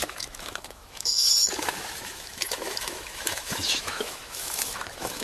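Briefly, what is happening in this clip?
A slingshot fishing dart is shot at a carp in shallow water.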